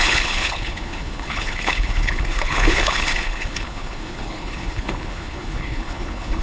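Striped bass splashing at the water's surface against a boat's hull, in two spells: one at the start and another about one and a half seconds in.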